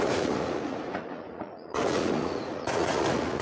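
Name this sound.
gunfire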